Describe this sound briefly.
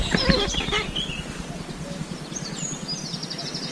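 Songbirds singing.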